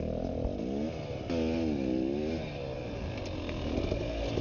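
Dirt bike engine revving hard under throttle, its pitch rising and falling again and again, heard from on the bike.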